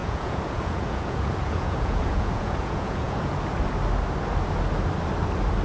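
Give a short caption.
Steady, even outdoor noise with no distinct events.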